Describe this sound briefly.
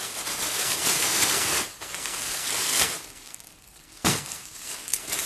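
Thin plastic bag crinkling and rustling as it is shaken to toss whole champignon mushrooms with oil, salt and pepper inside.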